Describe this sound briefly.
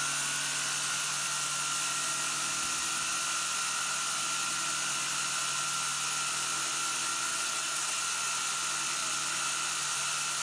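Belt grinder with a polishing-wheel attachment running steadily on its variable-speed drive at about 55 Hz: a constant motor hum and whine.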